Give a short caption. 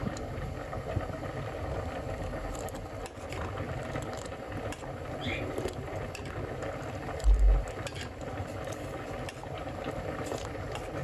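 Pan of green tea kahwa at a rolling boil on the stove: a steady bubbling with many small clicks and rattles, and one dull thump late on.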